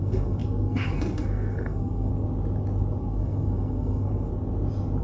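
A man drinking from a plastic shaker bottle: a few faint clicks and a short soft gulping noise about half a second in, over a steady low room hum.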